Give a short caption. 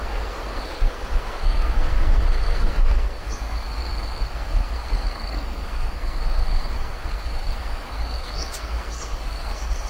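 Rural outdoor ambience.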